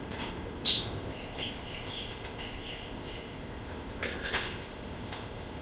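Lovebirds chirping: a sharp high call about a second in, then a run of soft short chirps, and two more sharp calls a little past four seconds.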